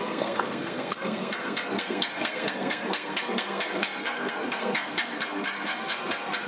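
Two flat steel blades chopping kothu parotta on an iron griddle, clanking against the metal in a quick steady rhythm of about four or five strikes a second, starting about one and a half seconds in.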